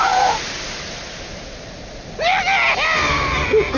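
A man's drawn-out, high scream that breaks off about half a second in. Near the end a second, shorter cry comes in over a low rumble.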